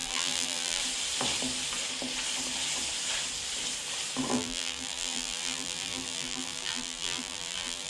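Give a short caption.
Food sizzling as it is stir-fried in a wok.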